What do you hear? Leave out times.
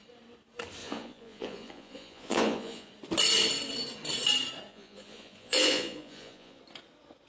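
Stainless-steel cocktail shaker tins clanking and clinking against each other as they are tossed and caught in flair bartending, about ten irregularly spaced strikes, each with a brief metallic ring.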